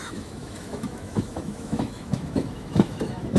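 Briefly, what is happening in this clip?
Wheels of a moving Indian Railways passenger coach clattering over the rail joints, heard from the coach doorway.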